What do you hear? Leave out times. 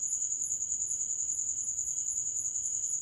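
A steady high-pitched trill with a fast, even pulse, insect-like, over quiet room tone.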